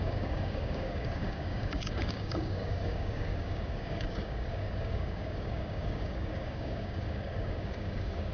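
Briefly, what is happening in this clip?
Gravel bike rolling along a gravel road: a steady rush of tyres on gravel under a low rumble.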